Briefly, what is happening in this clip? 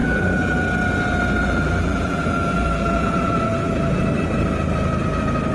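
Helicopter running, a steady noise with a high turbine whine that falls slowly in pitch throughout.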